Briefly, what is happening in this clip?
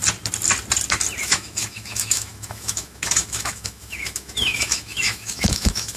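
A pot-bellied pig chewing iceberg lettuce and smacking its lips, an uneven run of quick clicks.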